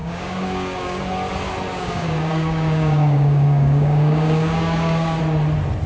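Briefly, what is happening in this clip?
Off-road 4x4's engine revving hard under load.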